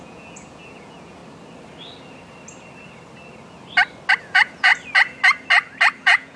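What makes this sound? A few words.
wild turkey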